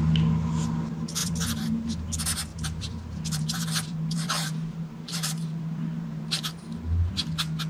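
BIC Marking Pocket felt-tip marker writing on a paper sticky note on a wooden table: faint, short scratchy strokes in an irregular run as the letters are drawn.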